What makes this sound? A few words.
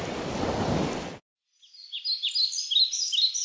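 ocean surf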